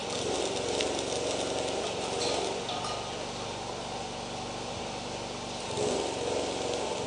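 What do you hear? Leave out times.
People's voices talking indistinctly, with scattered sharp metallic knocks and clanks from light steel roof framing being handled and fixed in place.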